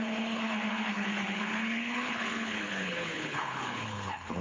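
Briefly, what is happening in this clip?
BMW E30 M3 rally car's four-cylinder engine revving hard through the gears, its pitch climbing and falling back at each shift.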